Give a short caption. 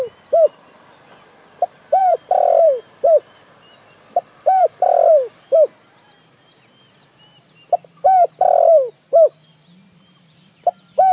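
Spotted dove cooing.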